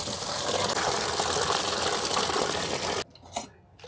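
Water running from a kitchen tap, filling a container. It shuts off abruptly about three seconds in, followed by a couple of small knocks.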